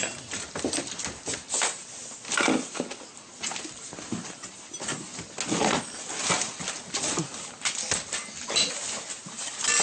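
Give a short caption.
Wire dog crates rattling and clinking as dogs shift and press against them.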